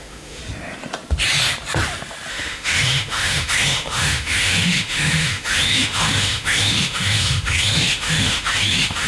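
Trading cards being slid off a stack one after another: a quick papery swish about three times a second, with a single light tap about one and a half seconds in.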